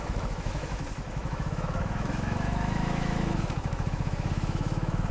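Motorcycle engine running while being ridden, its note rising for about a second midway and then dropping back.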